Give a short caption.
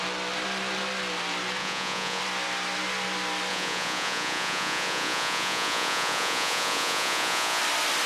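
Multi-engine modified pulling tractor running flat out under load on a pull.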